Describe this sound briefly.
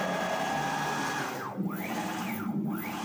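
NEMA 23 stepper motors on DM542 drivers moving the axes of a home-built CNC router through ball screws at rapid feed.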